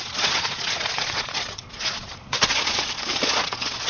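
Aluminium foil crinkling and crumpling as hands fold and press it tightly around a brisket, with a short lull about two seconds in before a sharp crackle.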